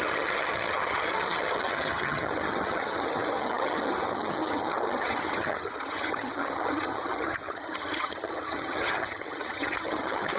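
Water sloshing and splashing around legs wading through deep creek water, with sharper splashes in the second half.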